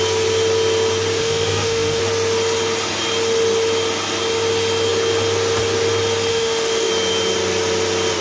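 Bagless upright vacuum cleaner running with its brush roll set to carpet-height position 4, spinning with little to no contact with the carpet. The motor spins up at the start, runs with a steady whine, and winds down with falling pitch near the end.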